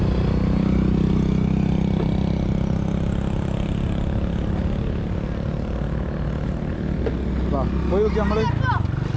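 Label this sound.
traffic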